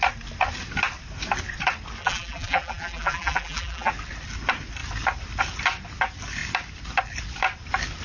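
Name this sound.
water buffalo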